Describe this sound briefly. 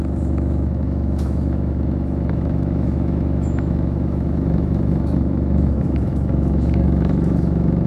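City bus engine running while the bus stands at a stop, heard from inside the cabin.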